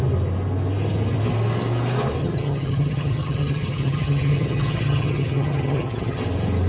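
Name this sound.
truck engine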